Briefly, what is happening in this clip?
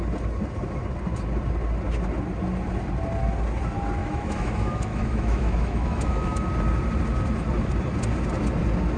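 Keihan 8000 series electric train running at speed, heard from the driver's cab: a steady rumble with clicks of the wheels over rail joints and a thin whine that slides in pitch.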